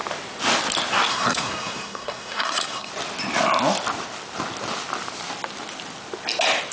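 Dog making short play noises, huffs and low grumbles, while bedding rustles as she rolls and is wrestled on the bed; a louder burst comes near the end.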